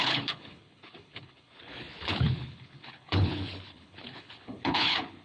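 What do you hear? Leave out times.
Cabbage heads being dumped and crushed on the ground.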